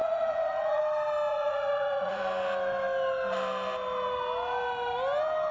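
Several fire truck sirens wailing together. One siren's pitch falls slowly for about five seconds, then climbs sharply again, while others rise and fall above it. Two short horn blasts come about two and three seconds in.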